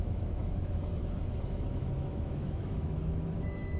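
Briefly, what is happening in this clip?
Scania K230UB city bus heard from inside the saloon while driving: diesel engine running with a loud whine from its ZF automatic gearbox, the whine's pitch drifting slowly with road speed.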